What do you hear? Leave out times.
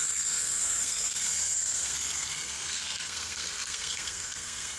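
Battery-powered toy train running on plastic track: a small electric motor's high whine with light rattling clicks.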